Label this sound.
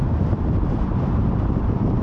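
wind noise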